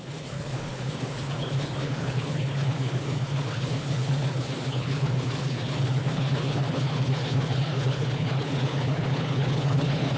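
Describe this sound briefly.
Freight train of tank wagons rolling past close by behind a Siemens Vectron electric locomotive.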